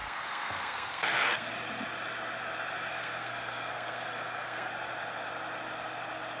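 Outdoor hiss with a high insect buzz, broken about a second in by a brief loud burst of noise where the camcorder recording cuts. After it comes a steady low hum with hiss.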